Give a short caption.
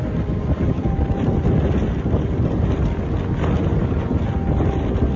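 Storm wind blasting across a phone microphone on a ship's open deck: a loud, steady rushing noise with gusts.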